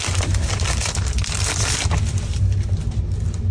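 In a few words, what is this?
plastic wrapping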